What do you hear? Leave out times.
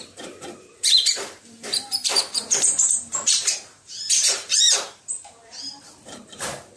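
Kolibri ninja sunbird calling: bursts of very high, rapid chirps and twittering trills, repeated in short phrases with brief gaps.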